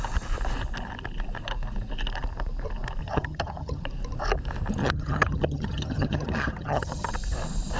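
Scuba regulator breathing recorded underwater: a hissing inhale about a second long at the start and again near the end, with bubbling, crackling exhaust and a low rumble of water noise between.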